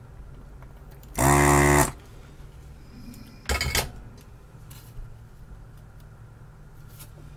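A handheld vacuum desoldering gun's pump runs once, for under a second, about a second in, sucking solder from the joints of a wrongly fitted resistor on a circuit board. A few light clicks and taps follow as the board is handled.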